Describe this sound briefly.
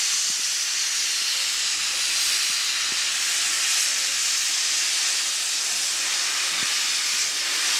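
Steam locomotive 50 2988, a German class 50 2-10-0, hissing steam as it stands.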